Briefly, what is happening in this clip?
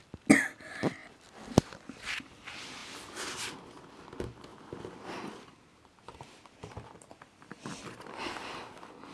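Hands handling a die-cast model bus and its cardboard box and insert: scattered rustles, scrapes and light clicks.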